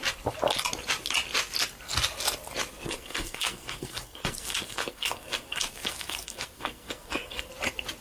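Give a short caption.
A person chewing a mouthful of rice with dal and vegetable fry, eaten by hand, close to the microphone: many short, wet mouth clicks and smacks.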